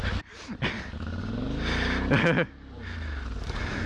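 Motorcycle engine running close by and being revved, its pitch climbing and falling a few times as the throttle is worked, with a loud burst a little past halfway.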